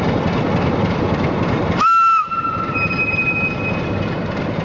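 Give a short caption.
Diesel train at a station.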